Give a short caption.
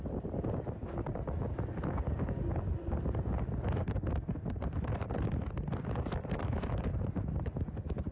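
Wind buffeting the microphone over a 25 hp Johnson outboard running under way, as a 14 ft aluminium jon boat slaps through wind-driven chop. The sound is loud and gusty throughout, with many short knocks from the hull.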